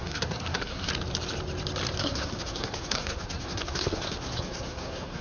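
Spinning reel being cranked to reel in the fishing line, a faint, fast run of ticks that is busiest in the first half.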